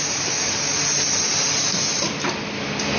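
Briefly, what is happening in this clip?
Automated pneumatic assembly machine feeding metal bellows discs along its track: steady mechanical running with many small clicks.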